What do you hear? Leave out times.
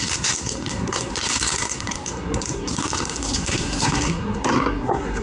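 Handling of a Monda 3-in-1 waffle maker: scattered clicks and knocks of its plastic lids, knobs and plates being moved.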